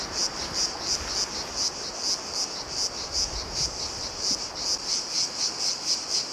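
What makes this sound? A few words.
insects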